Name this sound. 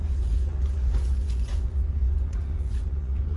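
rumble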